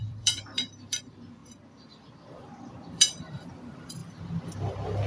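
A few sharp metal clinks of steel tyre levers knocking against a motorcycle front brake caliper and old brake pad as they are levered to push the brake piston back into the caliper. About five scattered clicks, three close together in the first second or so, then two more.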